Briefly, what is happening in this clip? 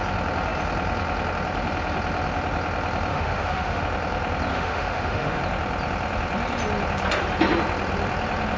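Large mobile crane's diesel engine running steadily under load while it hoists a heavy steel bridge deck.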